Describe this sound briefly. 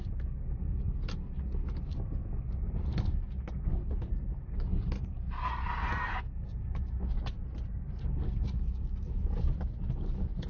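Inside the cab of a 4x4 crawling over a loose rocky trail: a steady low rumble of engine and tyres, with frequent knocks and rattles.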